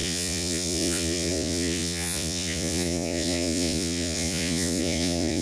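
Steady rushing outdoor ambient noise, cut off abruptly near the end.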